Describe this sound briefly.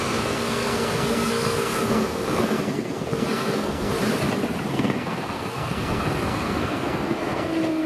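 Electric train running past at speed, its sound building up through the passage.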